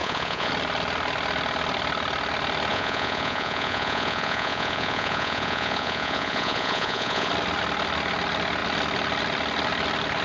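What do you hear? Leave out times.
The three Farmall engines of a custom triple-engine tractor idling steadily together, running evenly and sounding well tuned.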